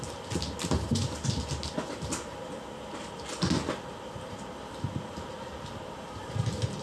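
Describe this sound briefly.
Kittens tussling with a string toy: irregular light thumps, scuffles and paw scrabbling on the floor.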